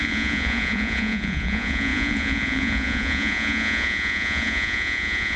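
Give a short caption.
Onboard sound of a 500 cc kart cross racing flat out: the engine runs loud and hard.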